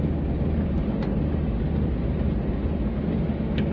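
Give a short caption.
Boat engine running steadily, a constant low drone, with a few faint ticks scattered through it.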